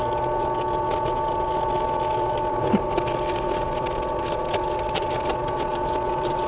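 Benchtop drill press running steadily with a four-flute quarter-inch mill bit cutting into injection-molded plastic, a steady motor whine with many small irregular ticks as the bit bites the plastic.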